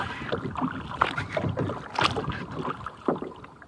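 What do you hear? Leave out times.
Kayak paddling.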